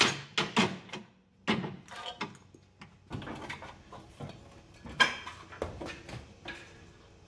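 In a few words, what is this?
impact wrench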